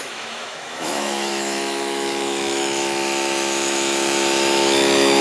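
An electric power tool comes up to speed about half a second in and runs on with a steady, even-pitched whine.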